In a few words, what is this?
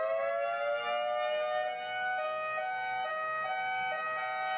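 siren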